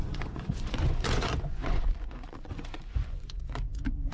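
Thumps, knocks and rustling as someone climbs into a car's driver's seat, the loudest thunk, the car door shutting, about two seconds in.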